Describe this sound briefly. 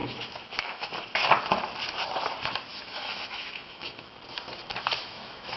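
A sheet of white paper being handled and folded by hand on a tabletop.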